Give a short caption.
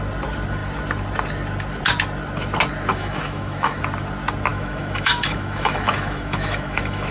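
Paper corner rounder punch clicking as it rounds the corners of a card panel with a 7 mm radius.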